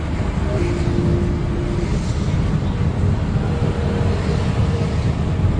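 Road and engine noise inside a vehicle cruising on a motorway: a steady low rumble with a faint hum that shifts pitch a couple of times.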